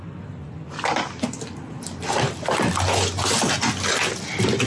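Junk and fire debris clattering and crunching as someone clambers through a cluttered, burned-out room: irregular knocks, scrapes and crunches starting about a second in.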